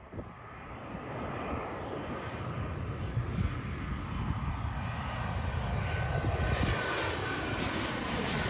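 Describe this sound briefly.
Twin-engine jet airliner on landing approach, its engine noise swelling as it nears and passes low overhead.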